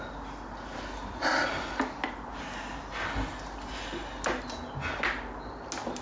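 A few short breaths out from someone winded by the workout, with scattered light taps and clicks.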